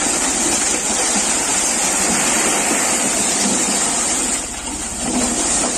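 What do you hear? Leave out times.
A load of broken stone and soil sliding and tumbling out of a tipping tractor trailer onto rocks.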